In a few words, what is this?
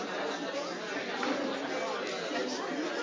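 crowd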